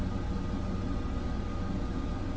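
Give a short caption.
Steady low hum with an even hiss over it: the room's background noise, unchanging throughout.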